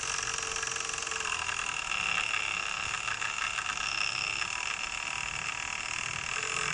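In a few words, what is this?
electric motor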